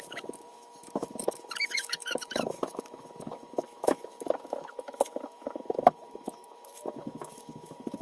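Aluminium folding walker knocking and clacking as a person pulls up from a wheelchair onto it and shuffles with it, with one sharp knock about six seconds in. Short high squeaks come near the start and again around one and a half to two and a half seconds in.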